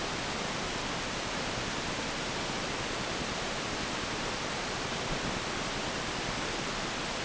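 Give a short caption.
Steady, even hiss: the amplified self-noise of an ST LS204 op amp in a gain-of-101 noise test circuit.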